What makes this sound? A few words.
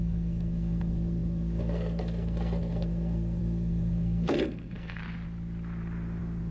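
machine gun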